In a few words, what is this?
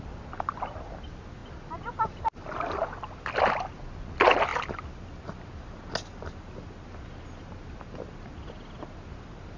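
footsteps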